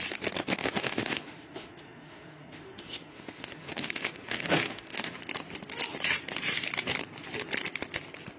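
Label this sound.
spoon and plate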